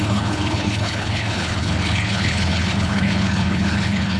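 Diesel engine of a GE C44-9W locomotive, the rear distributed-power unit of a freight train, running with a steady deep drone as it moves away along the track.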